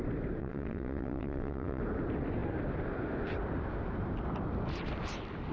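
Heavy wind rumbling on the microphone over surf washing up the beach. A few short clicks come a little past the middle.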